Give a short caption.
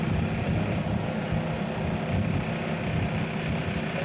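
Engine of a pile-driving rig running steadily, with its drop hammer raised and not yet released onto the test pile.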